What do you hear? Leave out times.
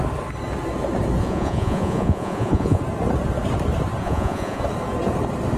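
Treadmill running at walking pace: a steady rumble from the motor and belt, with light, uneven clatter from footfalls on the deck.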